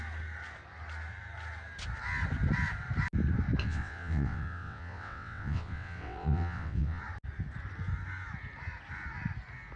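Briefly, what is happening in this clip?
Birds calling with harsh, repeated caws over a low hum.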